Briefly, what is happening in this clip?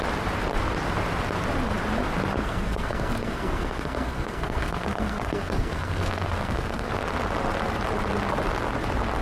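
Steady rain falling.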